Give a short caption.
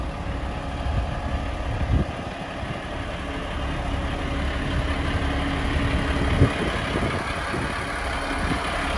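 Volvo B420R coach's rear-mounted diesel engine idling steadily, growing louder toward the rear of the bus.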